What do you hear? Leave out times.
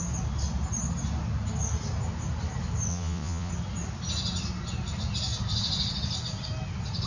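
Small birds chirping, with quick repeated calls and a few short trills, over a steady low rumble.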